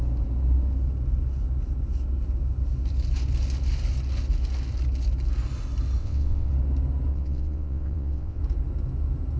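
Steady low rumble of a moving car heard from inside the cabin: engine and road noise, with a hiss that swells for a few seconds in the middle.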